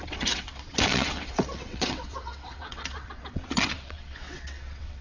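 A wheeled office chair tipping over backwards with a man in it and crashing onto a carpeted floor: a loud thud about a second in, followed by smaller knocks and clatter.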